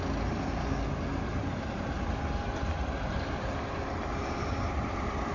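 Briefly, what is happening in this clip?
DAF XF106 tractor unit's Paccar 460 bhp Euro 6 diesel engine idling steadily.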